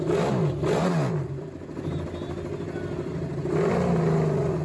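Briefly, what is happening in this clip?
Ducati Desmosedici MotoGP bike's V4 engine warming up on the stand: it runs at a fast idle and is blipped repeatedly in short, sharp revs that rise and fall quickly.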